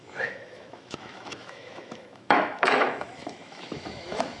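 Packaging handling: a clear plastic camera case being worked loose and pulled out of its cardboard box, with scraping and rubbing and a few sharp clicks. A louder scrape comes about halfway through.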